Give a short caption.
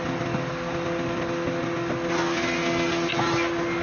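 A few light taps of wooden straightedges and a ruler being set down and shifted on a pallet-wood board, over a steady hum.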